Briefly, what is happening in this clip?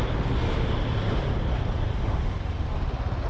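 Honda Super Cub C125's single-cylinder engine and exhaust running steadily while riding on the road.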